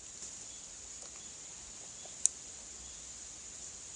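Steady high-pitched insect chorus from the woods, with one sharp click about two and a half seconds in, as the weaver handles the branches.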